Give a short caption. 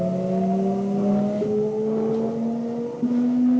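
Hitachi GTO-VVVF inverter of a Kintetsu 1026 series electric train whining as the train accelerates. Several tones climb together in pitch and jump in steps a few times as the inverter's switching pattern changes.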